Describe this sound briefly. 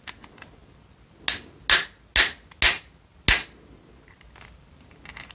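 Claw hammer tapping on a steel socket to press a drill chuck's retaining collet down over the split nut: sharp metallic taps in short groups of two to five, with faint clicks of metal parts being handled between them.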